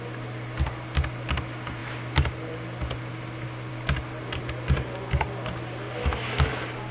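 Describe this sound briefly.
Typing on a computer keyboard: irregular runs of keystrokes with a few short pauses, over a steady low hum.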